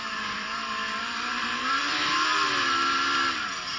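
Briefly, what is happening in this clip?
Yamaha Apex RTX snowmobile's four-stroke four-cylinder engine running under way over snow, with a steady rushing noise over it. The pitch rises and falls with the throttle.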